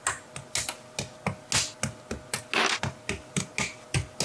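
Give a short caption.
Plastic model kit parts being clipped off their sprues and snapped together.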